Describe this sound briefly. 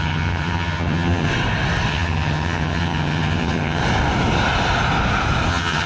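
CFM56-7B jet engines of a Boeing 737-800 airliner running steadily, a dense noise whose tone wavers slowly and swells a little in loudness.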